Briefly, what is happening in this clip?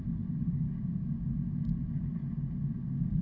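Steady low rumble of a truck running on the road, engine and road noise holding even with no rise or fall.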